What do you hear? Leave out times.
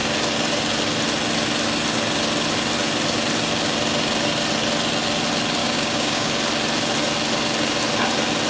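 Belt grinder running steadily, a constant hum with a high whine, as a straight razor blade is held edge-down against its abrasive belt for the finish grind, steel taken off until a thin foil burr forms along the edge.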